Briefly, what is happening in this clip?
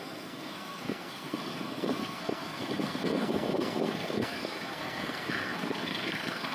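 Diesel-hauled passenger train approaching from inside a tunnel: a rumble that grows louder.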